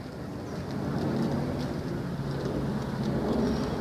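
Birds calling outdoors, short high chirps scattered throughout, over a steady low hum and an even background rush.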